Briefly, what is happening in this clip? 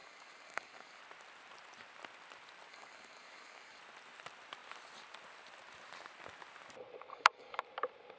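Steady rain falling in a forest, with scattered sharper taps of drops hitting leaves.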